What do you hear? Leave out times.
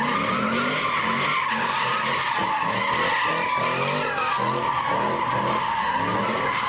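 Chevrolet SS sedan's V8 revving up and down over and over as it spins donuts, its rear tyres squealing without a break.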